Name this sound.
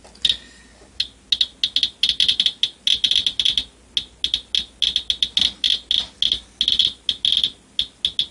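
Geiger counter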